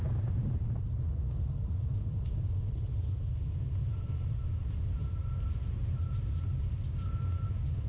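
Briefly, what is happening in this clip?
Steady wind rumble on the microphone of a camera riding along on a bicycle.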